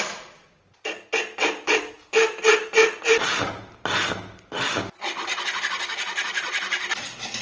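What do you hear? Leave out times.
Hand rasp scraping along a birch wood axe handle held in a vise.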